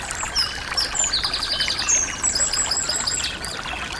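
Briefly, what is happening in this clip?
Small songbirds chirping and giving quick trills of rapidly repeated notes over the steady trickle of a small stream.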